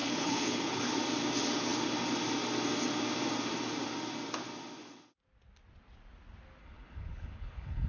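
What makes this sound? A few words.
metal shaper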